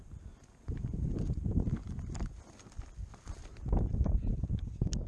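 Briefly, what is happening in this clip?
Wind buffeting the microphone in gusts, with scattered clicks and crunches of footsteps on a rocky, grassy shoreline.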